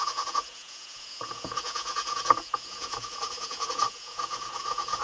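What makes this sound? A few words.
towel rubbing leather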